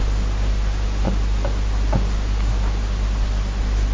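Steady low background hum from the recording setup, with a few faint clicks a little over a second in and around two seconds.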